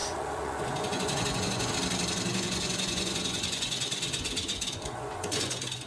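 Wood lathe spinning an off-centre apricot-wood workpiece while a gouge cuts it, the interrupted cut striking the uneven wood in a rapid, steady chatter over the lathe's running. The chatter is the sign of double-axis turning, the wood meeting the tool only part of each turn.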